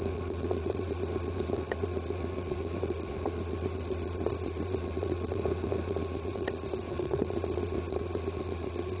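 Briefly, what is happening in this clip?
Hard disk drive with a physically damaged disk assembly, running with a steady hum and whine and rapid, irregular ticking.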